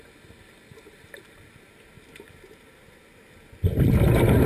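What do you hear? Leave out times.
Scuba regulator exhalations underwater.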